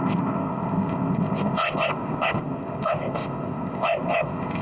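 A dog barking: six short, high barks, mostly in pairs, starting a little under two seconds in. A single sharp click falls among the barks about halfway through.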